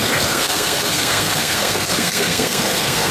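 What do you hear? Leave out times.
Light clicks and taps of thin bamboo strips being handled and laid against each other, scattered over a steady hiss of outdoor background noise.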